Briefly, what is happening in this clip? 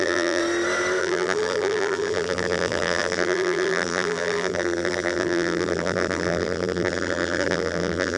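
Super3 race car's V8 engine heard from inside the cabin at racing speed. Its pitch climbs under acceleration and drops back at gearchanges and braking, several times over.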